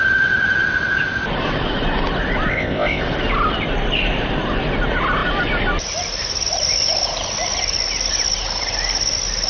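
Birds calling, in a run of separate clips, so the sound changes abruptly every few seconds. A dense flurry of short chirps and cackling calls sits between stretches of a steady high tone.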